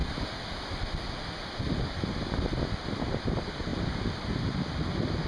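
Steady rushing of a Pyrenean mountain river (gave) in flood, swollen brown water churning past in spate after days of heavy rain. From about one and a half seconds in, low gusts of wind buffet the microphone.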